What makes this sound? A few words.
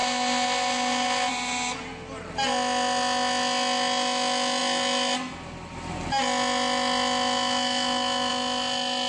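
air horn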